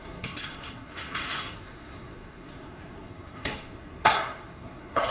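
Paper rustling, then a few clanks of metal pots and lids, the loudest about four seconds in with a brief ring, as a biryani pot is sealed for dum steaming.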